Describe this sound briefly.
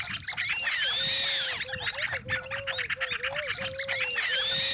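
Imitation bird calls made with hand-held bird calls and squeaky objects, layered on a loop station into an aviary-like cacophony.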